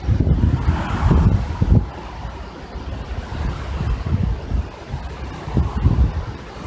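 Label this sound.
wind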